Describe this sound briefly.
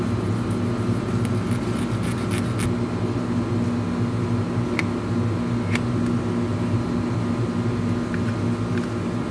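An air conditioner whirring steadily with a constant hum.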